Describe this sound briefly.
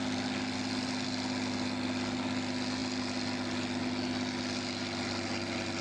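Rába-Steiger 250 articulated tractor's diesel engine running steadily under load as it pulls a wide seedbed cultivator and seeder.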